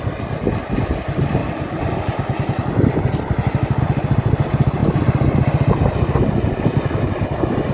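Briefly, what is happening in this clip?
Small motorcycle engine running steadily at low speed, with a rapid, even low pulsing.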